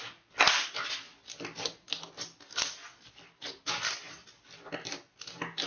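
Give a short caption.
Sequin-filled glitter slime being stretched and squeezed by hand, giving irregular sticky crackles and pops.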